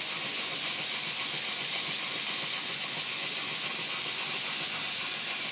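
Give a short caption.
Small brass model horizontal steam engine running on compressed air: a steady hiss made of rapid, evenly spaced exhaust beats.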